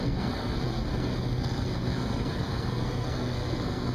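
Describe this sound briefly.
Honda 130 HP four-stroke outboard running steadily under way, a constant hum heard from inside the boat's cabin over hull and water noise.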